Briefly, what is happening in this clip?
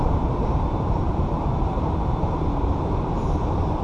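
MBTA Red Line rapid-transit train running on the rails: the rumble fades as one train pulls away.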